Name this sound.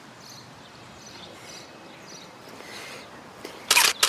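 camera shutter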